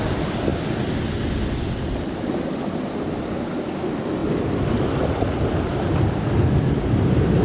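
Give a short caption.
Sea surf washing steadily.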